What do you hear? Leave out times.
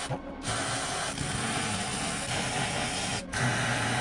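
Arc welding on a steel seat mount.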